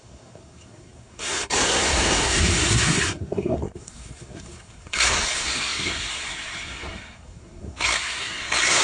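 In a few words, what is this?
drill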